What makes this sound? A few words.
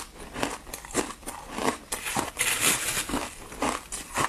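chewing ice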